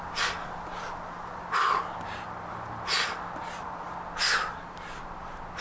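Short, sharp exhales of breath, one with each squat side kick, about every second and a half: five in a row.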